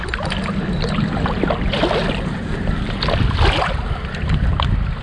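Water slapping against a fishing kayak's hull with wind noise on the microphone, broken by a few brief ticks and splashes.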